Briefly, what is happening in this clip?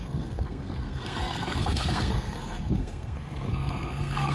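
Rlaarlo AM-D12 RC desert truck on a 2S battery driving hard over loose gravel: electric motor running and tyres scrabbling over stones.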